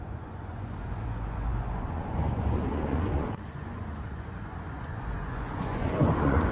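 Road traffic passing: a steady hum of car and tyre noise that swells twice as vehicles go by, with a sudden drop about three seconds in where the recording cuts.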